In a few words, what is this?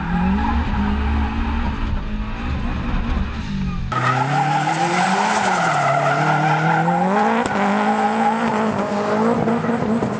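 car engine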